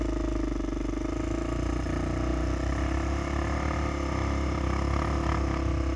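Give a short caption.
Honda 400EX quad's single-cylinder four-stroke engine idling steadily.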